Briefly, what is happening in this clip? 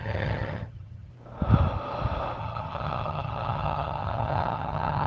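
Close breathing and blowing onto a phone's camera lens to clean it.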